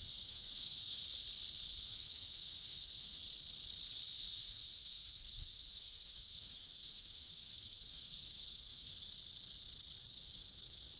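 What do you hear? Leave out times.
Eastern diamondback rattlesnake rattling its tail in one continuous high buzz, a defensive warning from the coiled snake.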